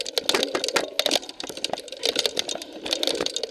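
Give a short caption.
Mountain bike rolling over rocky trail.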